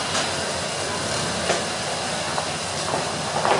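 Plow truck's engine running just after being started, and about three and a half seconds in, tire chains begin clanking against the ground as the truck starts to roll.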